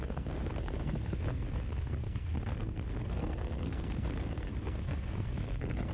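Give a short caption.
Continuous heavy wind noise buffeting the microphone while riding a Kawasaki Ninja 300 at highway speed, with the bike's running noise underneath.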